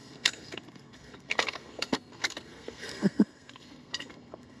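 Farm jack being worked by its handle: irregular metallic clicks and clanks from the ratchet mechanism, with the lifting chain jangling. Two duller knocks come just past three seconds in.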